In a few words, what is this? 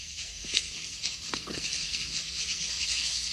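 fur rubbing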